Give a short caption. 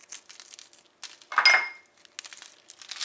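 Baking parchment crinkling and rustling under a large bone-in ribeye steak as it is lifted and turned over with silicone tongs.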